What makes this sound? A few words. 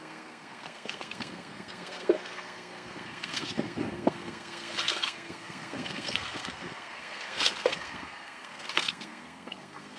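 outboard motor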